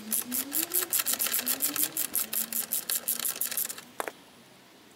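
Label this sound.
ratchet wrench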